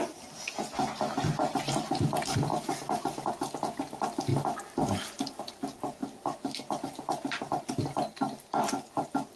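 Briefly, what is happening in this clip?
Gloved hand mixing an oily spice marinade in a glass bowl.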